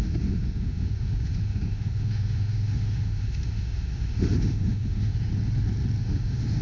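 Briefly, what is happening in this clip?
A vehicle running steadily: a continuous low rumble, with a few faint knocks.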